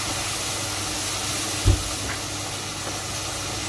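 Oil sizzling steadily in a frying pan, with a single dull low thump about two seconds in.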